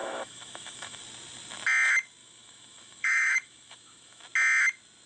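Weather alert radio sounding three short EAS end-of-message data bursts through its speaker, buzzing squawks about a third of a second each and spaced roughly a second and a half apart, which mark the end of a National Weather Service warning broadcast.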